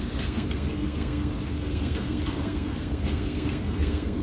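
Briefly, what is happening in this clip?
Food sizzling on a flat-top griddle over a steady low rumble, with scattered clicks and knocks of kitchen work.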